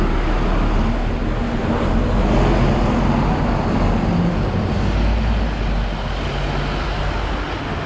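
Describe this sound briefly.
City road traffic: a vehicle passing close with a low engine hum and tyre noise.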